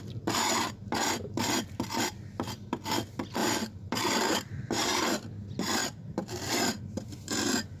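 Bare hands scraping and crumbling clumps of dry red soil: an irregular run of short gritty scrapes, roughly two a second.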